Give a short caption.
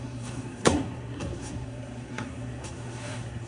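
Light clicks and knocks of a round press weight and utensils on a griddle (comal) where gorditas are cooking.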